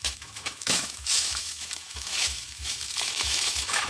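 Dry coconut-palm fronds rustling and crackling as a long wooden pole is pushed up among them toward a coconut bunch, with a few sharp knocks, the loudest about a second in.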